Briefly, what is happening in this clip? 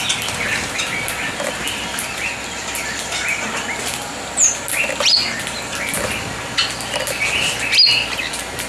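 A flock of village weavers chattering softly while feeding.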